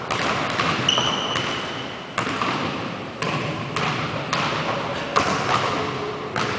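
Basketball bouncing on a hardwood gym floor: irregular thuds roughly every half second to a second, each ringing out in the hall's echo. A brief high squeak about half a second in.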